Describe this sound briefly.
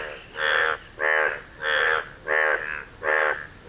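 Indian bullfrog croaking its mating call.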